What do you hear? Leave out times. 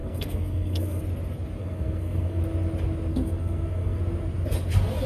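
Semi truck's diesel engine running steadily at low speed.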